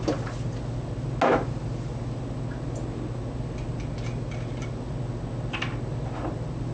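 A few scattered sharp knocks and clicks of small hard objects handled on a wooden desk, the loudest about one and a half seconds in, over a low steady hum.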